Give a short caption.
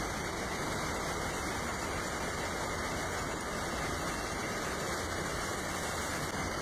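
Cyclone wind and heavy rain.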